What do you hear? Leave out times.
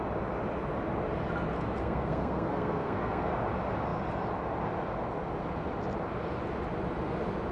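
Jet engine noise of a Japan Airlines Airbus A350-941 airliner with Rolls-Royce Trent XWB engines.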